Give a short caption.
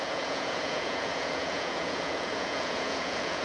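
Class 08 diesel shunting locomotive 08605, with its English Electric six-cylinder diesel engine, running steadily as it hauls a train of wagons slowly towards the listener, growing gradually louder as it approaches.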